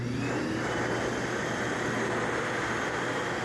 Sound effects > Objects / House appliances
MACHAppl-Samsung Galaxy Smartphone, CU Xlerator Excel Dryer, Dry Off Hands Nicholas Judy TDC
An Xlerator excel dryer drying off hands. Recorded at Target.
wind, Phone-recording, hands, fan, hand-dryer, dry-off